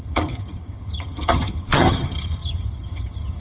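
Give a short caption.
1966 Volkswagen Type 2 panel van's air-cooled flat-four engine running.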